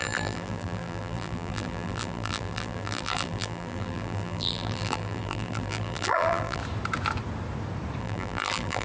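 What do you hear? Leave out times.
Scattered metal clicks and knocks of a scrench working the bar nuts and the plastic chain cover being taken off an Echo CS-590 chainsaw.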